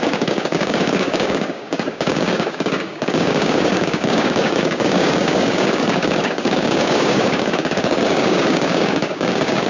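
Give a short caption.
Fireworks going off in a dense, continuous barrage of rapid bangs and crackles, from aerial bursts and ground-level firecrackers.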